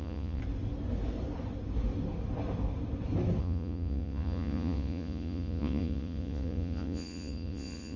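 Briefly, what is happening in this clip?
Stadler GTW 2/6 diesel multiple unit under way, heard from the driver's cab: a steady diesel drone over the low rumble of the wheels on the rails.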